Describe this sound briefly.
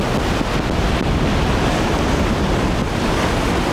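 Wind buffeting the microphone over rough surf and the spray of boats running at speed through the inlet.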